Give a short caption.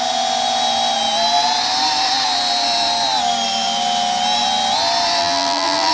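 Brushless motors and propellers of a Holybro Kopis 3-inch cinewhoop quadcopter whining in flight.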